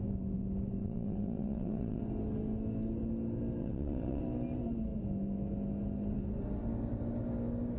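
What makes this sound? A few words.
car engine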